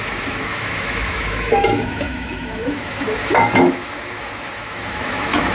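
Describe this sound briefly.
Chicken pieces sizzling as they fry in oil in a wok, with a steady frying hiss.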